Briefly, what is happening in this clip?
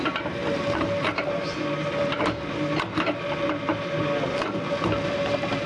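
Irregular clicks and knocks of a metal espresso portafilter being handled and tamped, over a steady mechanical hum with a constant tone.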